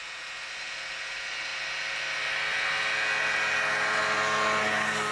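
Snowmobile engine running as the machine drives past. It grows louder to a peak about three and a half to four and a half seconds in, then drops in pitch and fades as it moves away.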